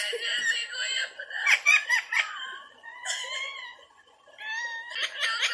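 Green ring-necked parakeet vocalizing in a run of short, high-pitched, chattering calls and mimicked speech sounds, with a brief pause about three and a half seconds in.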